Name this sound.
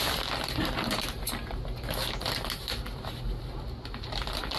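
plastic bag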